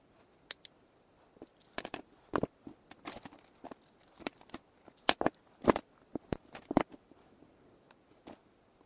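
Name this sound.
hand tools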